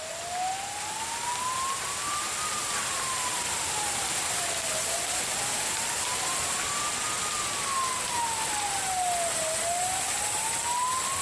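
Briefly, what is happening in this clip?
Emergency vehicle siren in a slow wail.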